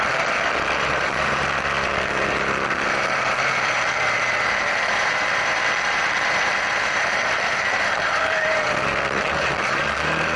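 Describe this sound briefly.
Wind rushing over a motorcycle-mounted camera while a Suzuki V-Strom 650's V-twin engine runs under way, its low drone shifting in pitch as the rider works the throttle through the bends.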